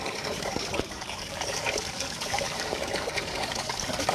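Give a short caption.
Spring water pouring steadily from a bamboo pipe and splashing onto rocks below, with hands cupped in the stream catching and splashing it.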